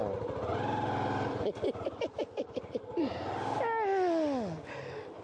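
Vocal sounds: quick rhythmic laughter-like pulses, then long calls that fall steeply in pitch, once about three and a half seconds in and again near the end.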